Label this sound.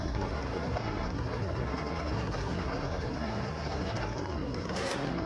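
wind noise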